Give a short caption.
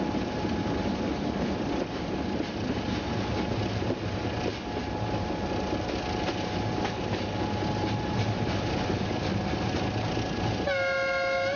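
A train running on the track with steady, loud running noise.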